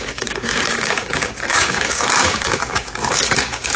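Plastic snack packaging crinkling and tearing as hands open a bag of M&M's candy and a plastic-wrapped package, with irregular crackles and a few sharper rips, the loudest about halfway through.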